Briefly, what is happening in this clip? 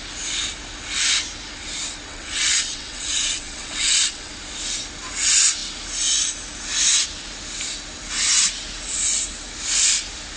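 Four-cylinder LMS Princess Coronation Pacific No. 6233 Duchess of Sutherland working a train under steam.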